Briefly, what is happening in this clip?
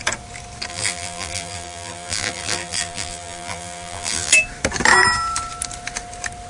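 Wrench clinking and clicking against metal while loosening the ICP sensor on a 6.0L Powerstroke diesel, in scattered irregular taps.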